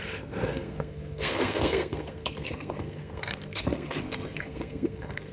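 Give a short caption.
Metal fork clinking and scraping on a metal baking tray while ramen noodles are eaten.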